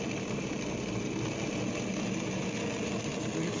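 Acrylic centrifugal pump cavitating with its suction valve throttled: a steady gritty rattle that sounds like rocks going through the pipe. The rattle is vapor bubbles collapsing back into liquid after the water flashes to vapor at the restricted valve.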